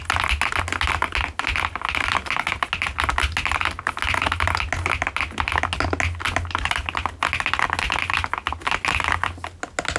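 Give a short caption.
Fast, continuous typing on an EPOMAKER TH40, a 40% gasket-mounted mechanical keyboard with Wisteria switches: a dense, unbroken run of keystroke clicks.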